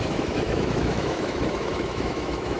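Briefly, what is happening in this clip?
Engine of a moving road vehicle running steadily, with road and wind noise.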